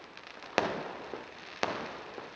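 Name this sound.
fireworks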